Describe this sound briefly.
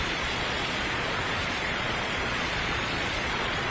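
Robot-mounted disc sander running on a car body panel.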